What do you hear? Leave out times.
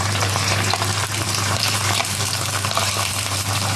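Hot oil sizzling in an iron kadhai with onion and curry leaves as mashed boiled potato is spooned in, with a few light spoon scrapes against the pan, over a steady low hum.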